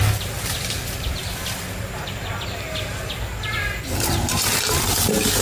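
A low hum that stops about half a second in, then a quieter stretch with a few faint bird chirps, then rustling and crackling from a little past halfway.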